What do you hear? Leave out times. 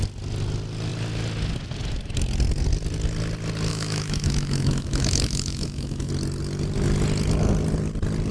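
Rolls-Royce Merlin V12 of a Hispano HA-1112-M1L Buchón running at low power as the fighter taxis, its propeller turning.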